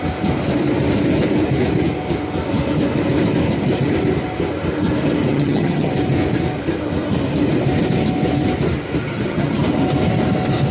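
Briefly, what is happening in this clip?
Level-crossing warning alarm sounding two alternating tones.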